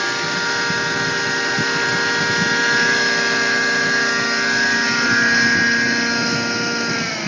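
Raptor 90 nitro RC helicopter running steadily with a high whine from its glow engine and rotors. Near the end the pitch falls and it quietens as the helicopter settles onto the grass and is throttled down.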